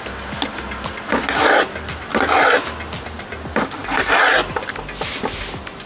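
Kitchen knife cutting yellow tomatoes on a cutting board: three cutting strokes, each a sharp knock of the blade on the board followed by a short rasp through the skin and flesh.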